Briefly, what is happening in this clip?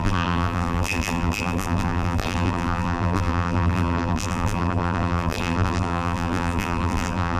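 Tennis balls struck by rackets in a practice rally.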